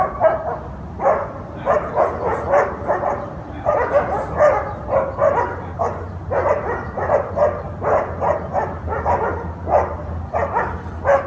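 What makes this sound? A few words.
dog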